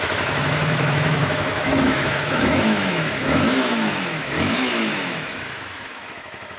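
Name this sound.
motorcycle engine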